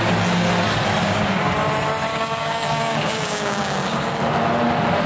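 Several tuner-class compact race cars running hard around a paved oval, their engines mixing into a loud drone. The engine notes rise and fall in pitch as the cars accelerate and pass.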